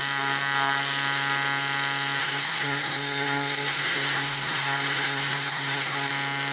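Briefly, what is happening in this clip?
Decapower UltraMIG 230 Pulse welder's pulse-mode MIG arc on steel at high amperage, a steady pitched buzz that holds unbroken through the bead.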